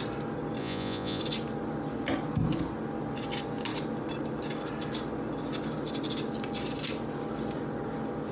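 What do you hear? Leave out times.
Hand-peeling yam with a kitchen knife: faint scraping strokes.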